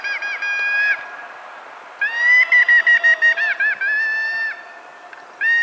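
A signal horn blown in phrases of long held notes and quick runs of short notes, with short pauses between phrases.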